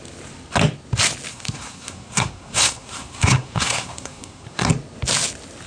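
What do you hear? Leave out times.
Soft cloud cream slime being stretched, folded and pressed by hand: crackling, tearing sounds as it pulls apart.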